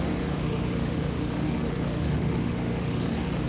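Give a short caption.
A steady low mechanical hum over an even background rush, unchanging throughout.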